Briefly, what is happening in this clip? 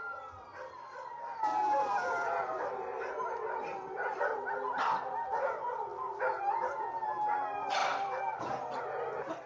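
A chorus of many dogs howling together, overlapping wavering howls rising and falling in pitch, with sharp barks cutting through.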